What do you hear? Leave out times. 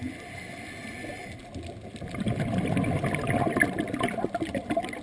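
Scuba diver breathing through a regulator, heard underwater.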